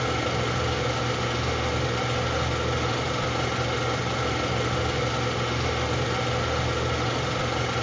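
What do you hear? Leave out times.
A steady motor drone at one constant pitch, with no revving, rise or fall and no breaks.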